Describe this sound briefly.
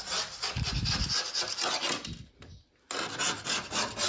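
Hand-held plastic scraper scraping quickly back and forth over a kitchen worktop and the chipboard edge of the sink cut-out, with a few short pauses, to clear off residue left after the old sink was removed.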